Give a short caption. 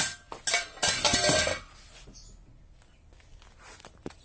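Metal clattering and clanking.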